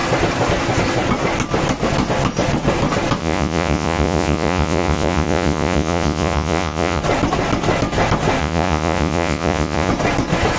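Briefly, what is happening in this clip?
Power hammer forging a red-hot metal bar on its anvil, the ram striking in a rapid, steady series of blows.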